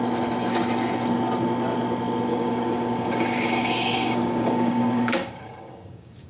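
Benchtop drill press running, its small bit pecking twice into a G10 knife handle scale with short bursts of cutting hiss, then the motor stops with a sharp click about four and a half seconds in.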